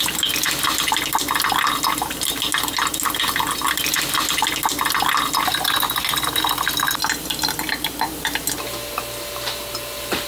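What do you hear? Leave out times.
Coffee dripping through a stainless steel mesh pour-over filter into a glass carafe.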